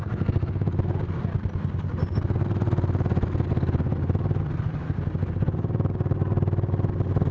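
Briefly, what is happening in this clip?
Motor scooter engine running at low speed in slow traffic, with other motorbikes passing close around and wind rumble on the microphone.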